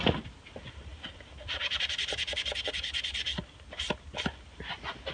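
A knife blade being rubbed briskly back and forth with a soft pad, a fast run of short scratchy strokes lasting about two seconds, wiping off the etching residue to reveal the freshly etched logo. It comes after about a second of rustling as the knife is picked up, and a few light clicks of handling follow near the end.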